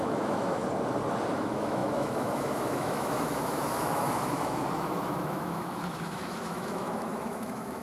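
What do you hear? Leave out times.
Airbus A319-112's twin CFM56-5B turbofan engines as the airliner passes low overhead on landing approach with gear down.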